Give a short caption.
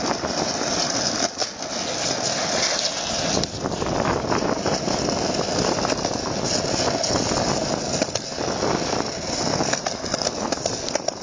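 Skateboard wheels rolling fast down a road hill: a loud, steady rolling noise with a few brief dips.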